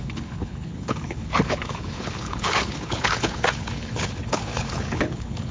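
Footsteps crunching on gravel: scattered, irregular light crunches over a steady low rumble.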